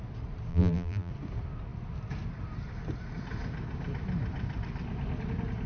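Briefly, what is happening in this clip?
A large cardboard box being loaded and shifted in a car boot.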